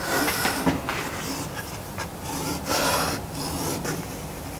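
Wheel marking gauge drawn along the edge of a hardwood strip, its cutter scoring the rebate's depth line with faint scratching in several strokes. A single sharp click near the end.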